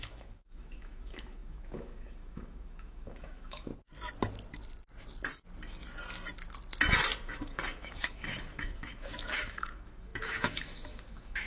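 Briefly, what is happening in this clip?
Metal forks clinking and scraping against large stainless steel plates as noodles are gathered up, an irregular run of sharp clicks.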